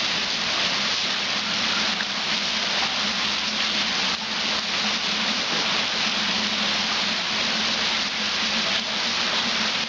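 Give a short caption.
Heavy rain falling steadily onto standing floodwater and pavement, a dense even hiss of drops on water.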